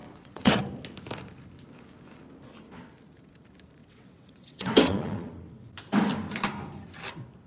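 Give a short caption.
Hand tools scraping and prying old rubber seal and rust off the sheet-metal body of a 1965 VW Beetle: irregular scrapes, clinks and knocks.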